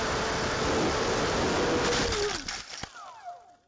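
Loud rushing air and electric motor whine recorded by a camera on board an RC foam jet. About two and a half seconds in, the motor note drops and the noise falls away. A sharp knock about three seconds in is the crash into the ground, followed by falling whines as the motor winds down.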